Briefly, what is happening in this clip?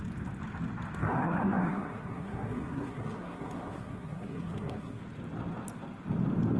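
Thunder under steady rain.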